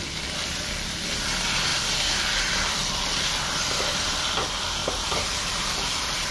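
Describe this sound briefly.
Chicken pieces sizzling in hot oil and spices in a large metal wok while a spatula stirs them, with a few sharp knocks of the spatula against the pan.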